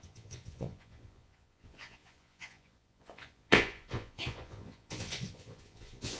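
A Yorkshire Terrier's claws tapping and scuffing on a hardwood floor as it runs with a rubber Kong toy. A single sharp knock about three and a half seconds in is the loudest sound, followed by several shorter knocks and scuffs.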